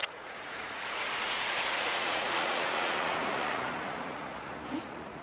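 A formation of BAE Hawk jet trainers, each with a single turbofan, flying past. The jet noise swells to a peak about halfway through, then fades as the formation moves away.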